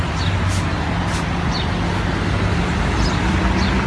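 Steady low hum of outdoor urban background noise, with a few short, high bird chirps over it.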